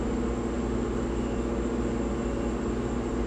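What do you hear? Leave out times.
A steady machine hum with several fixed pitches over a low rumble and a faint high whine, unchanging throughout.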